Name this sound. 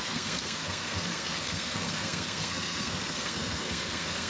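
waterfall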